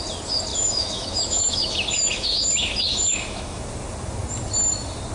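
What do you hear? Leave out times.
Outdoor ambience of small birds chirping in quick runs of short, high notes, repeating throughout over a steady low rumble.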